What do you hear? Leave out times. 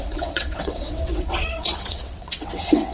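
Fingers mixing rice on a stainless steel plate.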